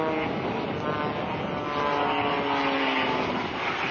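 Propeller-driven aerobatic monoplane, an MX2, droning in flight with a steady engine-and-propeller note. Its note falls slowly in pitch partway through.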